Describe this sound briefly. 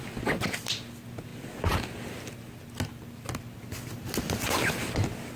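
Irregular light clicks, taps and knocks, about eight in all, from small objects being handled, over a faint steady low hum.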